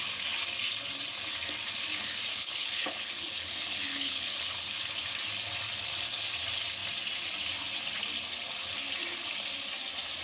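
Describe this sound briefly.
Hilsa fish steaks sizzling in hot mustard oil in a wok, a steady crackling hiss, with a few light taps of the spatula as the pieces are turned.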